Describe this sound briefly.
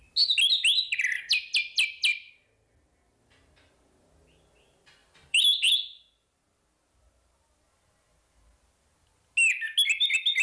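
Orange-headed thrush singing: four loud phrases of clear whistled notes.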